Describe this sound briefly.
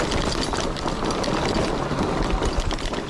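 Fat-tire e-bike rolling over a rough dirt and leaf-covered trail: the tires crunch over the ground while the bike rattles and knocks over bumps in an uneven, continuous racket.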